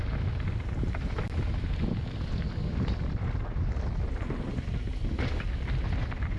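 Wind buffeting a helmet-mounted camera's microphone during a fast mountain-bike descent on a dirt trail, a steady low rumble with scattered ticks and clatter from the bike and its tyres on the dirt. The sound cuts out for an instant about one and a half seconds in.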